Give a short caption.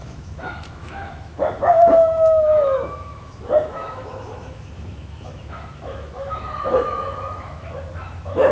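A series of animal calls.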